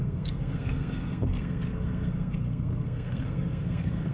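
Steady low background hum, with a few faint clicks and one soft thump about one and a half seconds in.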